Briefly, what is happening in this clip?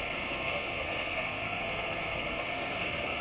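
Gas torch flame burning steadily into a rusty steel sleeve: a constant, even hiss with no change in pitch or level.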